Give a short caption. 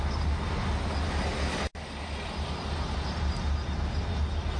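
Two Norfolk Southern diesel-electric locomotives running on the main line as they approach and pass close by.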